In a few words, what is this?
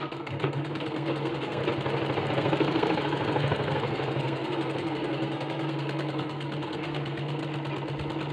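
sewing machine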